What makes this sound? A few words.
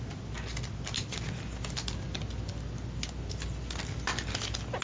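card pack wrapper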